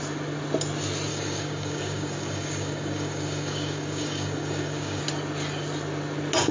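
Silicone spatula stirring dry spice powder in a nonstick frying pan, over a steady low hum, with a few sharp knocks about six and a half seconds in as the spatula strikes the pan.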